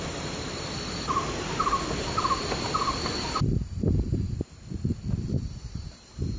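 Steady forest insect drone with a high hiss, and a run of five short chirps about a second in. The ambience cuts off abruptly just past halfway, giving way to soft, irregular thumps and knocks of footsteps in flip-flops on a log-and-bamboo platform, with one sharp click near the end.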